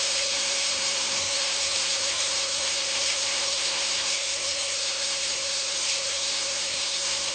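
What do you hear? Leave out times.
Sandblasting cabinet's blast gun hissing steadily as a jet of corundum abrasive strips a rusty steel hammer head, with one steady tone running under the hiss.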